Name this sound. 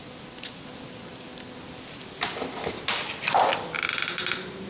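scissors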